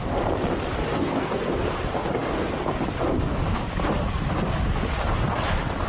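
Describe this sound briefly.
Strong wind buffeting the microphone over the rush of a windsurf board planing across choppy sea, with frequent short splashes and slaps of water against the hull.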